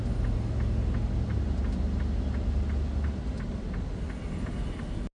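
Semi truck's diesel engine running low and steady from inside the cab as the truck manoeuvres, easing off about three seconds in, with a light, even ticking about three times a second. The sound cuts off abruptly near the end.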